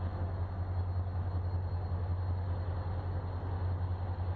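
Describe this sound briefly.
VIA Rail diesel locomotives rumbling steadily with a deep hum as the train moves slowly along the track.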